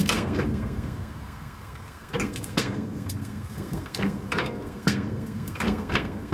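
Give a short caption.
Irregular metal clanks and knocks of a wrench working on the steel clutch band linkage of a Bucyrus-Erie 15B shovel.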